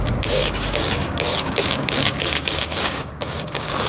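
Plastic trigger spray bottle squirting in quick, irregular short hissing sprays, with squash leaves rubbing and rustling as they are bent over and handled.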